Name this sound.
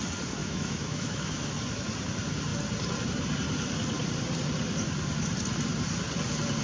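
engine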